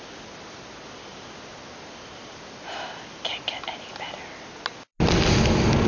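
A person whispering for about two seconds over faint room hiss, then a sharp click. An abrupt cut leads to the steady low rumble of a car interior.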